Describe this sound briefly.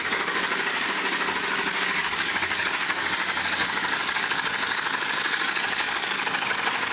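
Aprilia Pegaso 650's single-cylinder engine running steadily at idle just after a cold start, heard close to the engine.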